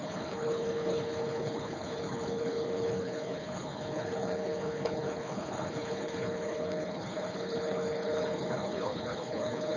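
Airliner's jet engines running at taxi power, heard inside the cabin: a steady rumble with a steady whine of two tones on top.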